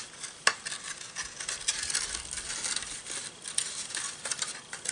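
Light rustling and scratching of a small paper gift bag and twine being handled and threaded, with irregular small clicks, two sharper ones in the first second.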